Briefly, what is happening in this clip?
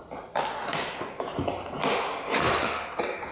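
Plastic bag crinkling and rustling in fits and starts, with a few sharp crackles, as a microphone shock mount is handled and unwrapped from it.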